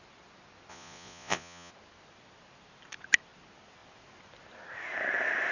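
A few sharp clicks as a rebuildable dripping atomizer (Kennedy clone) is handled, then a long inhale drawn through it: a steady airflow hiss lasting about a second and a half that stops abruptly near the end.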